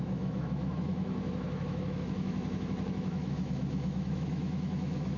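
Chevrolet LT1 V8 engine of a 4th-generation Camaro Z28 running steadily in gear, with the car up on jack stands, while the freshly rebuilt 4L60E automatic transmission is tested through its gears.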